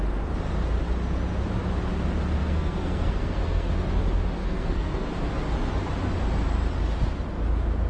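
Road traffic on a city street: a steady low rumble of passing vehicles, with a heavy engine's hum that fades about halfway through.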